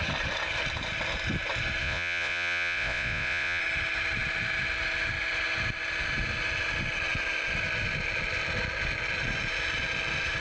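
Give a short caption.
Caterpillar 966 wheel loader's diesel engine running steadily under load while the loader pushes snow with a snow box.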